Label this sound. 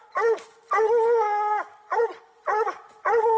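dog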